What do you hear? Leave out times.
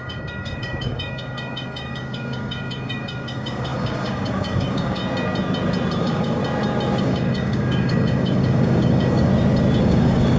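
Level-crossing warning bell ringing in a fast, steady beat.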